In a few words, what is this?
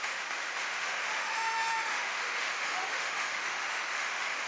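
audience applause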